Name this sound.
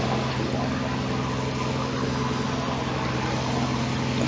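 boat engine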